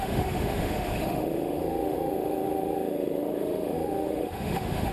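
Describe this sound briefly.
Go-kart engine heard from on board at full throttle.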